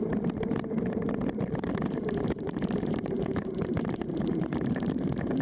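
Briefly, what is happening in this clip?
Zero FX electric motorcycle pulling away and gathering speed.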